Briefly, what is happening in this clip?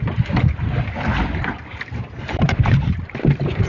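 Scattered knocks, thumps and scraping from a fisherman working by hand in the open fish hold of a boat.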